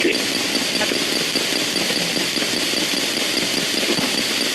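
PSB-7 spirit box sweeping the AM band every 200 ms: faint radio static broken by a regular tick about five times a second as it steps from station to station, with a brief garbled snatch of radio sound just after the start.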